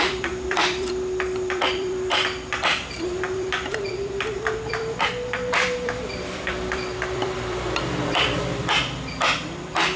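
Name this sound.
chisel and mallet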